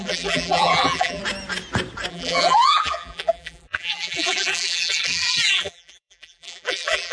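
Laughter in several bouts of high giggling, with a short pause about six seconds in.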